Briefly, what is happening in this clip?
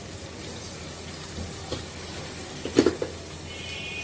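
Sliced onions frying in oil in a pressure cooker, a steady sizzle as they soften.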